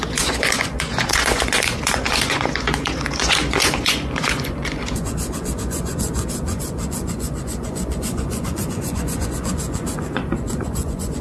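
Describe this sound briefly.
Grana Padano cheese being grated over a plate of pasta.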